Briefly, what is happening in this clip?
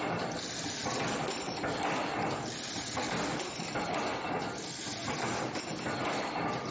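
Automatic steel-wire D-ring making machine running, its bending tools forming wire into triangular rings with steady, repeating metallic clanking and clinking.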